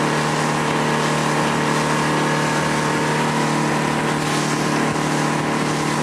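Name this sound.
outboard motor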